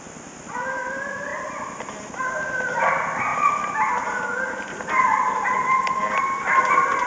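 A pack of deer hounds baying as they run a deer. Several long, overlapping calls at different pitches start about half a second in.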